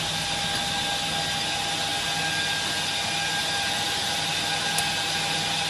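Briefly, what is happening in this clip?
Cooling fans of an HP ProLiant DL380p G8 rack server running steadily, a rushing noise with a steady whine in it. Three short sharp clicks cut through.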